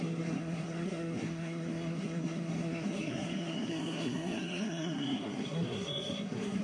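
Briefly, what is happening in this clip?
Riding inside a Westinghouse-Amrail R68 subway car as it runs through a station: a steady rumble of the train with a low, even hum.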